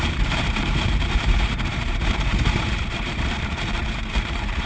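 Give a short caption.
Motorcycle riding at a steady road speed: engine running under constant heavy wind and road noise on the handlebar-mounted microphone.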